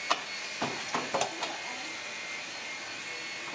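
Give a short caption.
A baby macaque being washed in a metal basin of soapy water: the water sloshes and splashes in short sharp bursts, several times, over a steady hiss.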